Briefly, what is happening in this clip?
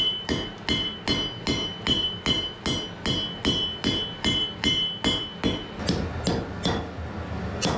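Hand hammer forging red-hot wrought iron on an anvil.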